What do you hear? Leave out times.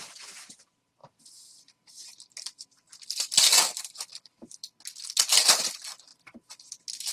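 Foil wrappers of Panini Contenders football card packs rustling, crinkling and tearing as packs are ripped open by hand.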